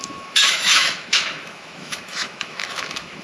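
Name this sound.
grill grate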